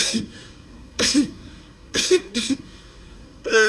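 A man laughing in five loud, breathy bursts about a second apart.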